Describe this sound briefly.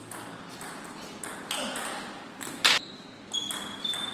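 Table tennis rally: the ball knocks sharply and irregularly off the rackets and the table. A few short, high squeaks run among the knocks.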